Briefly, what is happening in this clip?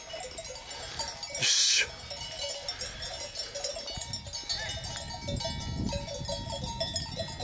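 Many sheep bells clinking and ringing without pause as a flock of sheep moves and grazes.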